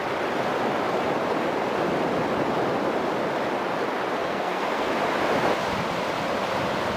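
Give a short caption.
Small waves breaking and washing up over a sandy shore.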